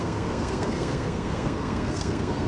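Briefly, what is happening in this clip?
Wind buffeting the microphone over a steady wash of choppy sea water around a small boat.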